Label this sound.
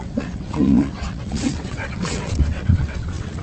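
dog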